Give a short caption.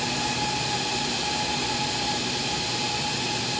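Ampang Line light-rail train pulling into the station, building up gradually as it approaches.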